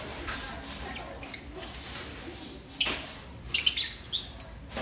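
Lovebirds of a mating pair giving short, sharp chirps, a quick cluster of several about three to four and a half seconds in, some sliding down in pitch.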